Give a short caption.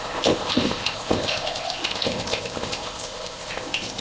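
Chira pitha balls deep-frying in hot oil in a kadai, the oil sizzling and crackling steadily, with a few sharp clicks of a metal spatula touching the pan.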